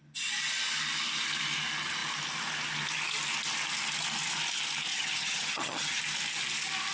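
Four raw eggs hitting hot oil in a frying pan: a sudden sizzle starts about half a second in and carries on as a steady frying hiss. A single knock about six seconds in.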